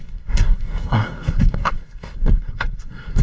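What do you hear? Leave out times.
Hand digging tools working at soil, tree roots and rock: irregular knocks, some heavy low thuds, and scraping.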